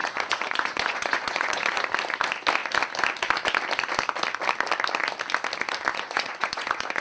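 Audience applauding steadily, a dense spatter of many hands clapping.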